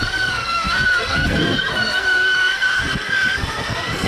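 Electric drive motor and gearbox of a child's battery-powered ride-on toy ATV whining steadily as it drives. Irregular low knocks come from its plastic wheels going over the pavement and grass.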